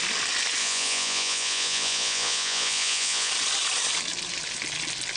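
Pieces of small rohu fish sizzling steadily in hot oil in a kadhai while they are turned over with a spatula to fry the other side. The sizzle eases a little about four seconds in.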